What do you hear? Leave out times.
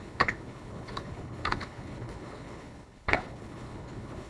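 Computer keyboard typing, faint.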